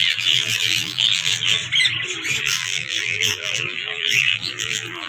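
Many caged cockatiels, with budgerigars among them, chirping and chattering all at once in a continuous, overlapping chorus.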